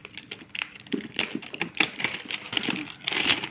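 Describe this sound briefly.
Hands handling and picking open a cardboard smartphone box: a run of small irregular clicks and taps of fingers on the box.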